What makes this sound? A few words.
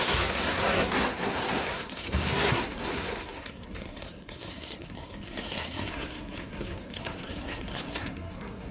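packaging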